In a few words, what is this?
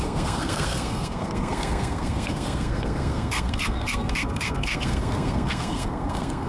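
duck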